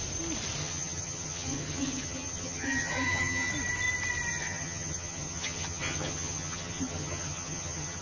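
Steady high-pitched drone of insects, with a short run of about half a dozen low, evenly spaced calls about one and a half to three and a half seconds in.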